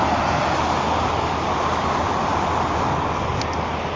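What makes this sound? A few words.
beach cleaner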